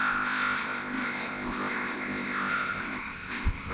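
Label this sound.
motocross bike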